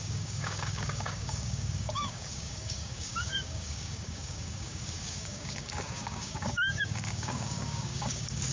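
A few short, high-pitched macaque squeaks: one about two seconds in, another about three and a half seconds in, and a loud pair near seven seconds. They sound over a steady low hum.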